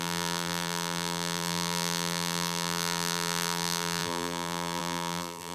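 Oster 6812-001 blender with its glass jar running steadily, blending a thick red fruit mixture. Near the end it is switched off and the motor begins to wind down, its hum falling in pitch.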